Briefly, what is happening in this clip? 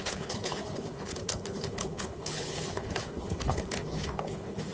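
Scissors snipping through thin decoupage rice paper, faint, in many small cuts as a star shape is cut out.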